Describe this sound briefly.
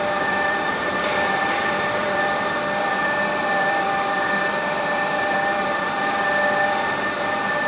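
Steady machinery hum in a high-power electrical test bay, a noisy drone with several held tones.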